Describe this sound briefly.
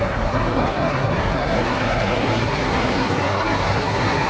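City street traffic: cars, vans and buses with their engines running, among them a Karosa B732 city bus with its diesel engine running.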